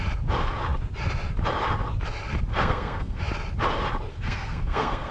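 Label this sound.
breathing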